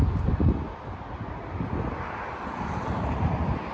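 Wind buffeting the microphone in irregular gusts over a steady outdoor hiss.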